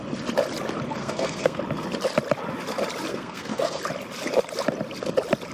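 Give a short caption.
Shallow seawater splashing and lapping close to the microphone: an irregular, crackly wash with many small splashes.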